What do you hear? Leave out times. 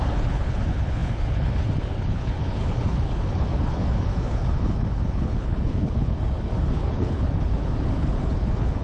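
Steady low rumble of wind buffeting the microphone of a camera on a moving car, mixed with the car's road noise.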